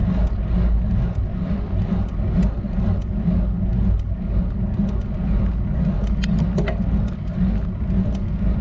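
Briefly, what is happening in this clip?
Steady low rumble of a road bike climbing on asphalt, heard through the bike's own camera microphone, with scattered light clicks.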